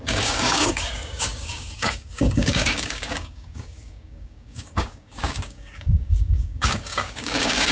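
Clear plastic bags around a model kit's parts trees and instruction sheet crinkling as they are handled, in two stretches, about half a second in and again near the end, with a few light knocks between.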